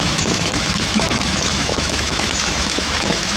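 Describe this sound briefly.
Raindrops falling on leaves and the forest floor: many scattered small ticks over a faint, steady hiss.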